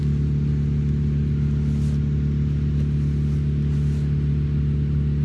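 Steady low mechanical hum of a running motor, holding one pitch with no rise or fall.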